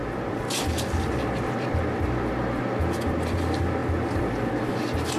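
Jute twine rubbing and rustling as it is wound by hand around a fabric-covered egg: a short scratchy rustle about half a second in and a longer one near the end, over a low steady hum.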